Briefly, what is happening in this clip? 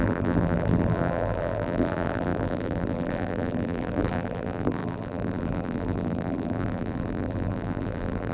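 Ice-rink arena.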